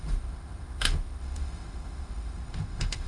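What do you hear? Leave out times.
A ratchet on a long extension with a 10 mm socket, clicking and clinking irregularly as it undoes the bolts on a Renault Clio F7P 16-valve cylinder head; the bolts come undone easily. The clicks are sharp and scattered.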